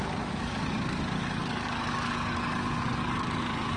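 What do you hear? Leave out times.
Heavy diesel machinery running steadily as a Doosan 300 excavator loads a Scania truck.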